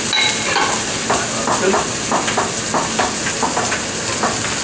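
Onion, capsicum and tofu sizzling in a frying pan on a gas burner, with a steady run of light clicks and taps from kitchen tongs, about three a second.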